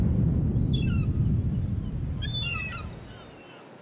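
A deep boom from a logo sting dies away over about three seconds. Two short, chirping bird calls sound over it, about one second and two and a half seconds in.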